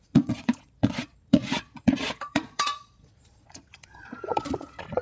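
Stone pestle grinding wet tomato-and-onion masala in a stone grinding mortar: a quick, irregular run of wet knocks and squelches through the first three seconds. A steady high tone comes in near the end.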